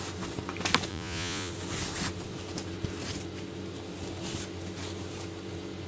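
Saree fabric rustling and swishing as it is handled and spread out by hand, in soft irregular strokes with a couple of slightly louder swishes about a second and one and a half seconds in, over a faint steady low hum.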